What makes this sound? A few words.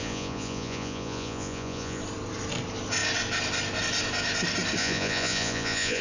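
dog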